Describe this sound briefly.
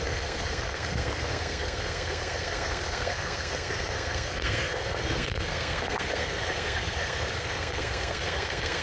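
Steady rain falling, an even hiss.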